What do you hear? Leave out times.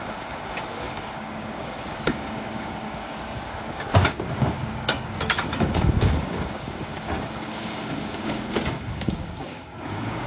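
Chagnon rear-loader garbage truck at work: diesel engine running under hydraulic load as the cart tipper and packer blade cycle, with sharp clanks and bangs of carts against the hopper and a hiss of air brakes.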